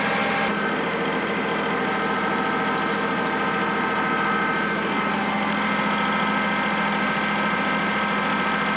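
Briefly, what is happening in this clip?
Compact tractor engine running steadily, heard from the operator's seat, its note stepping up and down a few times as the engine speed changes.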